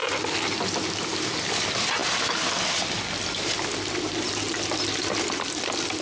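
Skewered sausages and fish cakes frying in a pan of hot oil, a steady sizzle with many small crackling pops.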